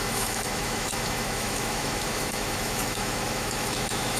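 Scattered small clicks and ticks from handling a circuit board and its aluminium heatsink plates while fitting a part, about seven in all, the sharpest about a second in, over a faint steady hum.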